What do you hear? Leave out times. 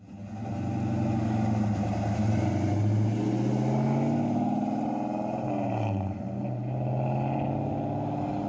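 1966 Plymouth Belvedere Satellite's V8 engine revving and accelerating, its pitch climbing and dropping through the gears.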